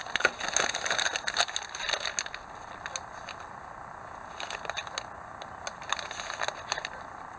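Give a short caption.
Clear plastic bag crinkling and crackling around plastic model-kit sprues as they are handled, in bursts with quieter pauses between.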